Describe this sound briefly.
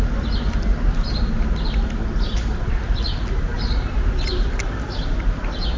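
A cat eating dry kibble, with a few sharp crunches.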